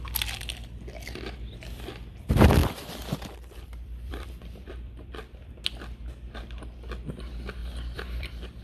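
Crunching bites and chewing of a crispy breaded fried chicken wing: many small crackles, with the loudest crunch about two and a half seconds in.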